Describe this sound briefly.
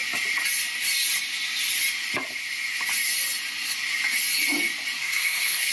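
Vertical bandsaw cutting through wooden planks, a steady high hiss of the blade in the timber. Scattered short knocks from boards handled on the saw table.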